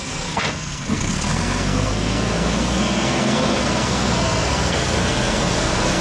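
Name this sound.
backhoe loader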